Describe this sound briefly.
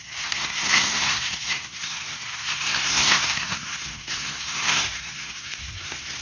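Mylar emergency blanket crinkling as it is unfolded and spread out by hand: a continuous, irregular crackling rustle with many louder crackles.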